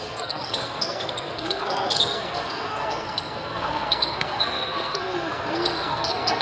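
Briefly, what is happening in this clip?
Indoor basketball game sounds echoing in a large gym: a basketball dribbling and bouncing on the court, with short high sneaker squeaks and a steady background of players' and spectators' voices.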